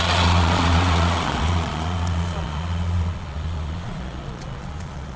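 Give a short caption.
A road vehicle passing by.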